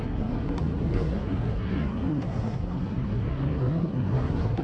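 Electric dirt bike's QS138 brushless motor whining under way, its pitch rising and falling as the throttle changes, over steady riding noise.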